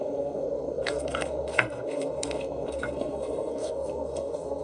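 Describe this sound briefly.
Close handling of a DJI Osmo Pocket 3 and its plastic accessories and packaging: scattered sharp plastic clicks and taps, a small plastic pouch rustling, and two soft knocks.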